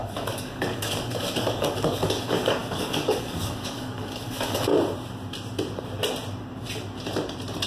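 Puppies' claws and paws clicking and pattering on a hard floor as they scamper about, with scattered small taps and one louder knock about four and a half seconds in.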